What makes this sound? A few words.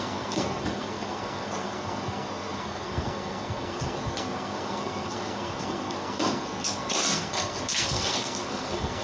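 cordless drill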